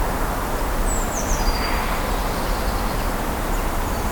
Terril du Martinet, Charleroi, België - Terril du Martinet
Birdsong and dog barking on the Terril du Martinet in Monceau-sur-Sambre, Charleroi
Charleroi, Belgium, 26 January